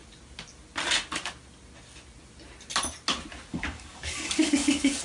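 A dog playing with a small ball on a wooden floor: scattered light knocks and taps, then a short quick pulsing sound about four and a half seconds in.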